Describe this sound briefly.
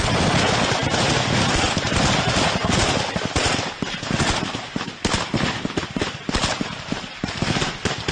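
Heavy gunfire in a firefight.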